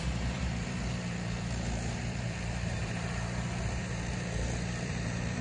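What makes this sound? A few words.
diesel engine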